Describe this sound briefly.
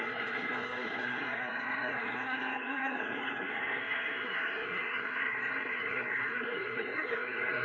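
GBS Zero open-top kit car cruising along a road: a steady engine drone whose pitch drifts slowly up and down with road speed, over a constant rush of noise.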